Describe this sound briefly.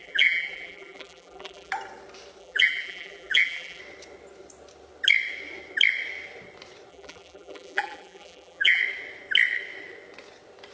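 Superb lyrebird calling during its tail display.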